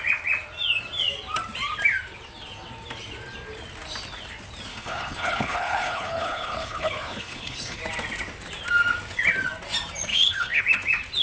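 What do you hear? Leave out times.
Caged songbirds chirping and calling: quick runs of short high notes in clusters.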